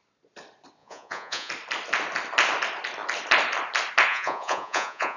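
Small audience applauding. Scattered claps begin, quickly build into steady clapping, then thin out and stop near the end.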